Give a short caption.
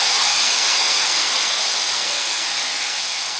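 Steady, loud rushing air noise from an underground station's ventilation system, which the uploader takes for the station's blower.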